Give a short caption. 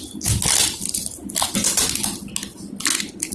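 Clear packing tape pulled off its roll in short rasping strips and wound around a plastic bottle's cap to seal it against leaks.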